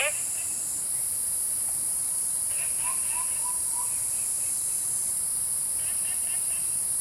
青蛙ㄚ 婆的家, Taomi Ln., Puli Township - In the morning
Insects sounds, Frogs chirping, Bird calls, Chicken sounds, Cicadas called
Zoom H2n MS + XY
Puli Township, 桃米巷11-3號